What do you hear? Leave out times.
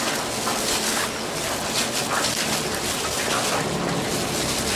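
Food frying in hot oil, a steady sizzle with frequent metal clicks and clatter of cooking utensils.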